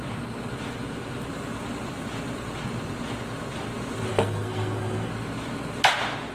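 Crawler crane's engine idling with a steady hum, and one loud sharp knock near the end.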